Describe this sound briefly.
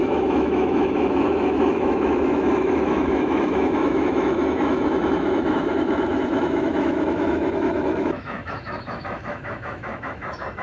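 1:20.3-scale model train running along the track, a steady sound with a fast even rhythm.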